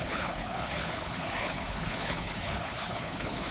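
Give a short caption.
Wind buffeting the microphone over steady water and boat noise on open water.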